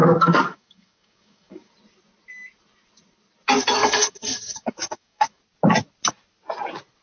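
A wooden cutting board being handled and set down on a countertop: a clatter of knocks just after the start, a quiet pause, then a second clatter about three and a half seconds in as the board and a chef's knife come down, followed by scattered light knocks and handling noise.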